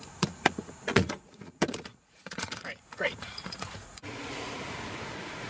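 Plastic cargo-area trim panel being pried loose with a plastic panel-popping tool: a string of sharp clicks and snaps as the panel and its clips are worked free. From about three and a half seconds in there is a steady low background hum.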